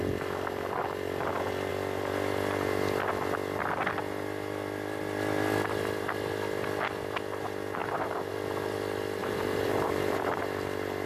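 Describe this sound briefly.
Bullit Hero 125 motorcycle's 125 cc engine running steadily under way on a loose gravel track, with stones clicking and clattering under the tyres.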